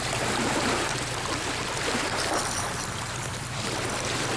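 Small lake waves lapping and washing in the shallows as a soft, steady wash of water, with a low steady hum underneath.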